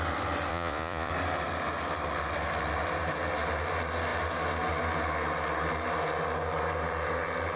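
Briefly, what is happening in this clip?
A pack of superbikes racing past together, many engines at high revs blending into one continuous howl.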